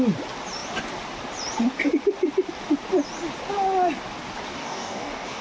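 Shallow forest stream running with a steady wash of water, a high chirp repeating several times over it. About one and a half seconds in comes a short burst of rapid low voice-like sounds, then a couple of longer glides.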